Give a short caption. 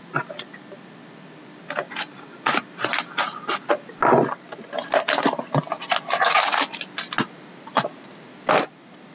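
An 11-12 Upper Deck Ultimate hockey card box being opened by hand: scattered clicks and taps of the cardboard box, with bits of crinkling.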